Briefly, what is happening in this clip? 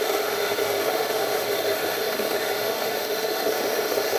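Machine-shop machinery running steadily, a constant motor hum that holds one pitch without change.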